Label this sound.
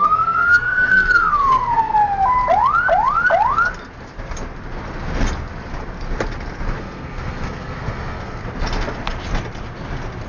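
siren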